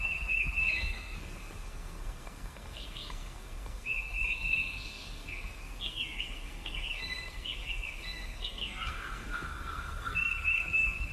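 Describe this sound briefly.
Small songbirds singing in woodland.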